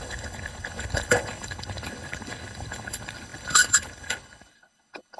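Beef stew simmering in a camp pot on a wood stove, a faint steady bubbling hiss, with a couple of sharp metal clinks from the pot lid about three and a half seconds in.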